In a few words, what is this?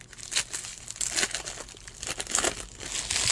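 card pack wrapper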